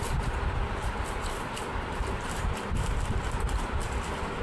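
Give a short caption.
Water pouring from a plastic bottle into a steel bowl of urad dal, splashing and trickling over the lentils as they are covered for soaking, with many small crackling ticks.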